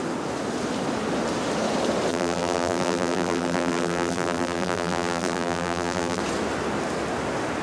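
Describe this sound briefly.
Rushing water.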